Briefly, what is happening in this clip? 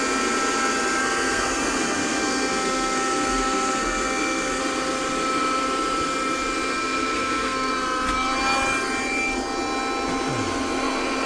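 Kärcher WV6 Plus battery window vacuum running, its suction motor giving a steady whine as the squeegee head is drawn over a glass pane, sucking up the cleaning water.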